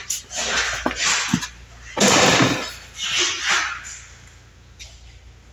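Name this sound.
footsteps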